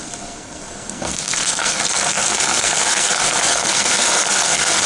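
Washed, still-wet crushed kandankathiri (wild brinjal) berries dropped into hot sesame oil in a clay kadai. A loud, steady frying sizzle starts suddenly about a second in.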